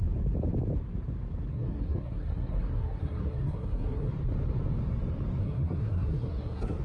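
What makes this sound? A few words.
car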